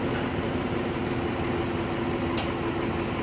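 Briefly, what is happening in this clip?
Heavy construction machinery's diesel engine running steadily.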